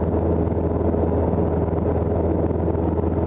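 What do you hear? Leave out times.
Cessna 172's piston engine and propeller running steadily in flight, a constant low drone heard from inside the cabin.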